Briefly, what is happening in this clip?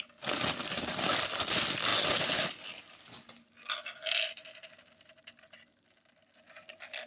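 Clear plastic packaging bag crinkling and rustling as it is pulled off and handled around a full-face snorkel mask: scattered crackles.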